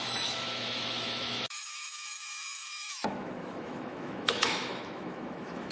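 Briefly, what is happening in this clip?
Table saw running steadily while a stool leg is passed over the blade, cutting a row of kerfs to waste out a half-lap joint.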